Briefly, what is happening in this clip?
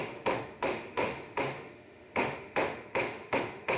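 A hammer tapping a small nail into a PVC wall panel: a few light taps.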